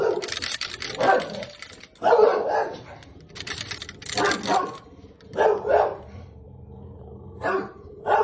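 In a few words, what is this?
dog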